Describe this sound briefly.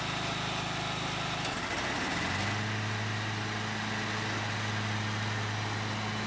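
Snapper Yard Cruiser zero-turn riding mower's 14.5 hp engine, freshly tuned up and fitted with a new muffler, running just after starting.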